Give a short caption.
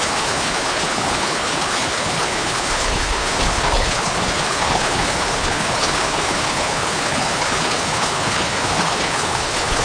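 Steady rain, with low rumbles of thunder rising out of it a few times.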